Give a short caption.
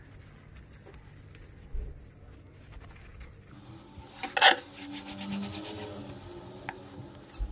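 Rubbing and wiping on kitchen cabinet fronts, with a few sharp knocks.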